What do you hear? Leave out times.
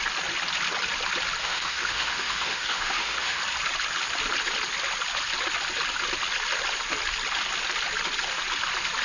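A shallow brook babbling steadily as it spills over a low rock ledge and runs between stones. It is a continuous rush of water, mostly in the higher pitches.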